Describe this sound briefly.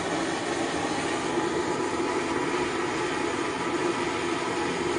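A handheld gas torch burning with a steady flame noise as it heats the cup of an Anderson plug terminal to melt solder in it.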